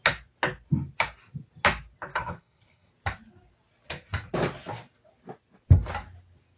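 Irregular clicks and knocks of a roller racer's metal tube frame and plastic parts being handled and fitted together as the front steering section is worked onto the seat frame. The loudest knock comes about six seconds in.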